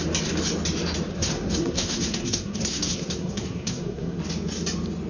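Poodle mother and pups scuffling on a tiled floor: irregular clicks and patters of claws and paws, over a steady low hum.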